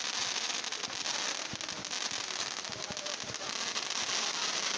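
Aerial fireworks going off in a dense, continuous crackle of many small pops, with a few deeper bangs scattered through it.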